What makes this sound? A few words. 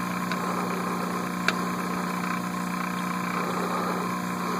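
hum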